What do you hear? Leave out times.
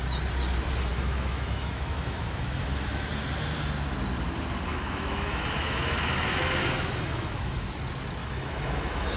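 Busy street traffic: a steady stream of motorbikes and other vehicles passing close by.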